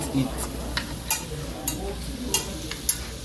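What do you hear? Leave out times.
Beef and scallops sizzling on a tabletop Korean BBQ grill plate, with frequent sharp clicks of metal tongs against the pan and the plates.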